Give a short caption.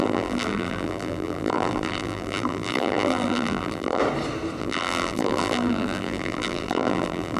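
Tennis ball struck back and forth in a rally on a clay court.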